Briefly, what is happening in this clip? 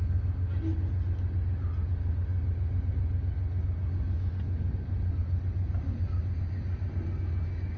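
Freight train of anhydrous ammonia tank cars rolling slowly past: a steady low rumble from the wheels on the rails, with faint high-pitched squeals and light clanks now and then.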